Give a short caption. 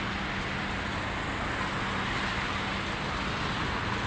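Steady road traffic: cars passing in a continuous wash of tyre and engine noise.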